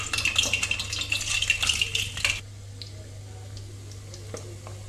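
Boiled eggs sizzling and crackling in hot oil in a pan as they shallow-fry. About two and a half seconds in the sizzle drops abruptly to a much fainter crackle.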